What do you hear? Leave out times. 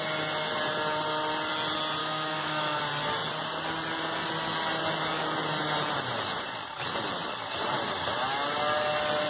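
Electric angle grinder with a thin cut-off wheel cutting a shallow slot in a car's sheet-steel floor pan. Its whine sags in pitch as the wheel bites and recovers as the load eases.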